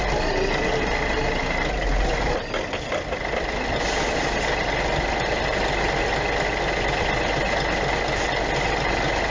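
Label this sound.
truck engine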